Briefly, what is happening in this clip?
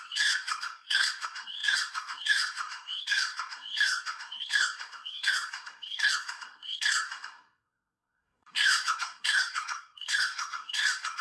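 Grey francolin (teetar) calling.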